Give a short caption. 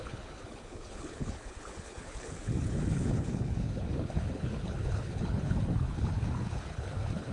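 Wind buffeting the microphone over the steady rush of river rapids.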